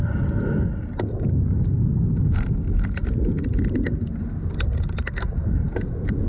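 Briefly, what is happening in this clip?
Ride noise of a bicycle rolling onto and across a pedestrian-bicycle bridge: low wind buffeting on the microphone and tyre rumble.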